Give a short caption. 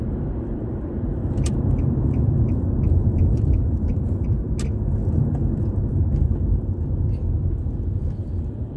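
Car driving along a road, heard from inside the cabin: a steady low rumble of engine and tyre noise, with a few faint sharp clicks.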